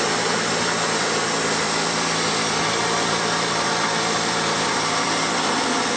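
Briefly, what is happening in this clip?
Central Machinery 8-inch bench grinder running steadily with a steel bar held against its spinning wheel: a continuous motor hum under an even grinding hiss.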